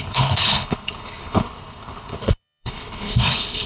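A metal spoon clinks a few times against a glass jar and dish. After a brief cut, plastic cling film crinkles as it is pulled out to cover the jar.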